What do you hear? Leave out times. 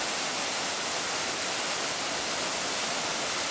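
Small waterfall pouring into a rock plunge pool: a loud, steady rush of falling water that does not let up.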